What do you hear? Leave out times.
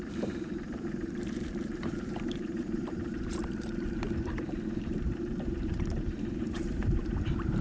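Steady low rumble of wind on the microphone, with scattered faint splashes and drips of water from a hand holding a small snook in the river to revive it.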